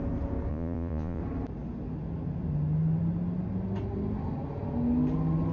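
Low, steady vehicle rumble with a few held tones that step upward in pitch.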